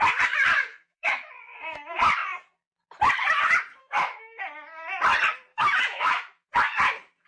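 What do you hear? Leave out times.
A dog barking in quick runs of short, sharp barks.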